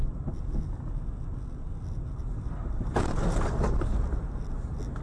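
Car on the road heard through a dashcam: a steady low rumble of engine and road noise, with a sudden louder burst of noise and sharp cracks about three seconds in that lasts under a second.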